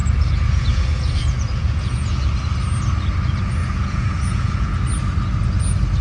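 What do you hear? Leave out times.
Diesel freight train hauled by three locomotives approaching, a steady low engine rumble that grows gradually louder as it comes closer.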